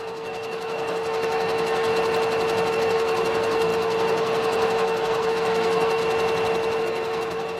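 Horizontal milling machine's arbor-mounted cutter milling a soft-jaw block. It makes a steady whine with a fainter high ring over the noise of the cut, growing louder about one and a half seconds in. The spindle is running too fast and the cut is too dry, with only some kerosene added.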